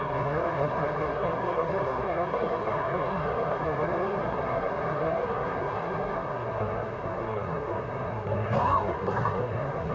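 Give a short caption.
Steady outdoor course ambience: an even wash of distant noise with no distinct events.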